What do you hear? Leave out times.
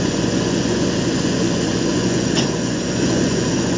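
JCB backhoe loader's diesel engine running steadily close by.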